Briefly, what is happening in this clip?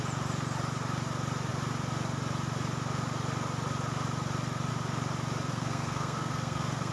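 Small petrol engine driving a gold-dredging suction pump, running steadily, over rushing river water.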